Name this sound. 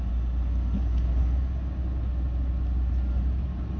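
motor grader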